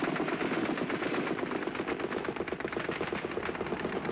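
Sustained machine-gun fire: rapid shots in an unbroken stream, with a steady drone beneath.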